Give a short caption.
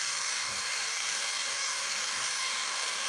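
Motorised dispenser gun of the 3M Dynamic Mixing System running with a steady whine, mixing and dispensing two-part body filler onto a spreader.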